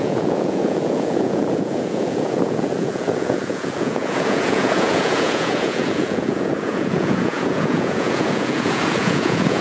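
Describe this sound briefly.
Ocean surf breaking and foam washing up the sand, with wind buffeting the microphone.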